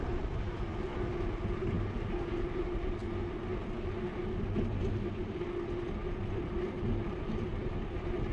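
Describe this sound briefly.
Bicycle riding along an asphalt street, heard through a GoPro: a steady rumble of tyres and wind on the microphone with a constant hum, broken by scattered sharp clicks and rattles.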